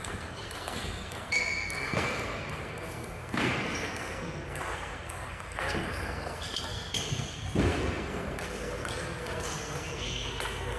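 Table tennis ball clicking off bats and the table in a large hall, a sharp click every second or so at an uneven pace. There are a few short high squeaks between the hits.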